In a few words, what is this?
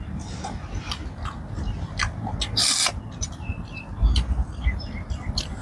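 slurping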